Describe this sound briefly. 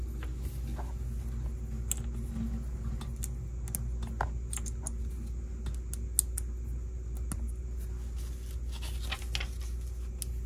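Plastic Lego pieces clicking and rattling as they are handled and pressed together, in scattered small clicks, over a steady low hum.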